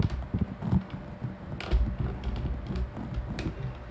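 Light clicks and knocks from handling and adjusting an iographer Multi Pro iPad case's spring-loaded clamp and screws. The sharpest clicks come about one, two and three and a half seconds in.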